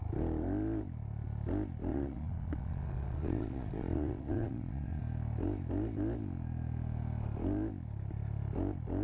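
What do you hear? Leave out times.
Honda Monkey's single-cylinder four-stroke engine, bored out to 181cc, running under a rider on a sandy trail.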